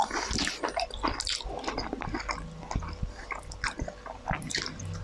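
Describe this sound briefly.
A man chewing a mouthful of spicy chicken tikka curry close to the microphone: many small, irregular wet mouth clicks and soft crunches.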